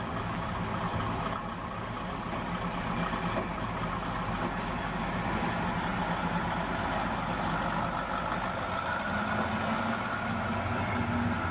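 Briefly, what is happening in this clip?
Diesel engines of JR Shikoku KiHa 58/65 series railcars idling at a standstill, a loud steady running.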